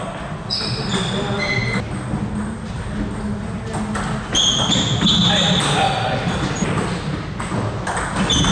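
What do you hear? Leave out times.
Table tennis rallies: a plastic table tennis ball clicking back and forth off bats and the table in a series of quick taps, with pauses between points and voices in the background.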